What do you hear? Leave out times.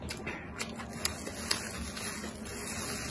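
Eating sounds: wet chewing and smacking, and bites into a large wrapped roll of noodles and bean sprouts, with the rustle of a plastic glove. Scattered sharp clicks and smacks stand out over a steady hiss.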